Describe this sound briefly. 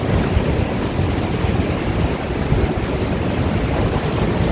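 Mountain stream pouring through a narrow rock chute as a small waterfall.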